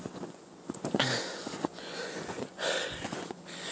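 Footsteps crunching through deep, fresh snow: a short crunch about once a second as someone walks slowly.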